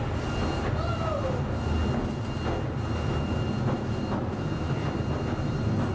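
Southend Pier Railway electric train running, heard from inside the passenger carriage as it pulls away from the station: a steady low rumble with a faint steady whine above it.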